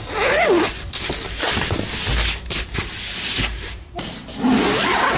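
Zippers on fabric clothes storage boxes being pulled open in several short strokes.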